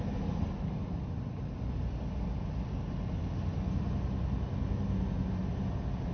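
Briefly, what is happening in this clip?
Semi-truck cruising on the freeway, heard from inside the cab: a steady diesel engine drone mixed with road and tyre noise.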